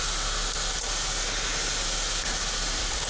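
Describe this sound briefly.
Computer keyboard keys clicking in short scattered groups.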